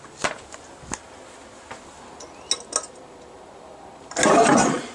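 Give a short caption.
Crane toilet being flushed: a few light clicks.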